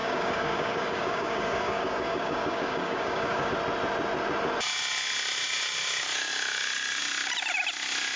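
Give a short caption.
Wells Index vertical mill running a boring head on power down-feed: first the spindle's pulsing running sound.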